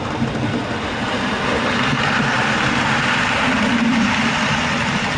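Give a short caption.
00 gauge model train running along the layout track: the locomotive's small electric motor and the wheels on the rails make a steady whirring rumble.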